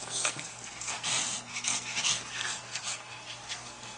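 Small dog panting in quick, uneven breaths, a couple each second, while it plays with a ferret.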